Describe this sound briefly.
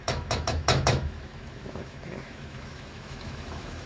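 A spoon stirring and scraping chicken curry in a stainless steel pan.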